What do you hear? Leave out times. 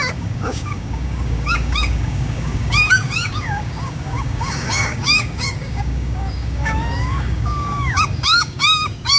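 Young puppies whimpering and yelping in short, high-pitched cries that come in scattered bunches of several calls.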